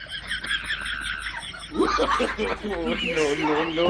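Laughter: a rapid, high-pitched giggle for about two seconds, then a lower laugh that falls in pitch.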